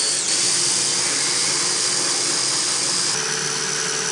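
Small four-blade electric mini chopper blender running flat out, its motor whining steadily while it purées hot mushroom soup and potato. The whine drops slightly in pitch about three and a half seconds in, and a lower hum comes in.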